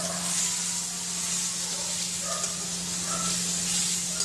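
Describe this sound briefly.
Tomatoes and spices sizzling in hot oil in an iron kadhai.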